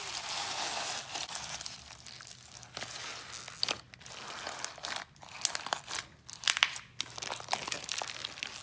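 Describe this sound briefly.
Hands working a large batch of white slime packed with polystyrene foam beads.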